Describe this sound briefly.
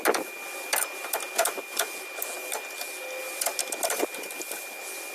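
Irregular light clicks and taps of clear plastic bleeder tubes and fittings being handled and pushed into place on a master cylinder's reservoir, as it is set up for bench bleeding.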